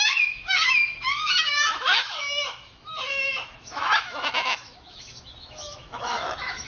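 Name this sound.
macaw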